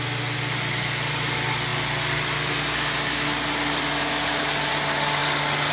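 1955 M38A1 Army Jeep's Willys F-head four-cylinder engine idling steadily. The throttle is set slightly above idle because the engine is still cold after its first start in three years.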